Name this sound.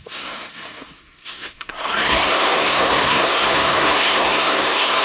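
chainsaw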